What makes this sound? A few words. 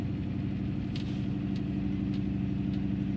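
car engine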